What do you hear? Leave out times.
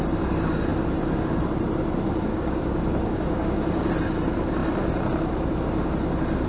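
Semi truck's diesel engine running steadily, heard from inside the cab.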